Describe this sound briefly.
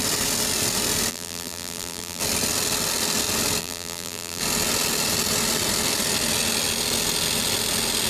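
A 3 kW handheld laser welding machine running through a fillet weld: a steady hiss with a faint steady hum underneath, unchanging throughout.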